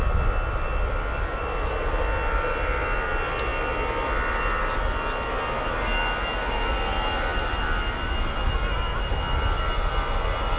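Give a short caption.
Airbus A320's twin jet engines at takeoff thrust during the takeoff roll: a loud, steady rush of engine noise with a high whine.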